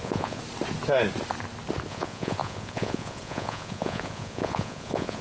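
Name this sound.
footsteps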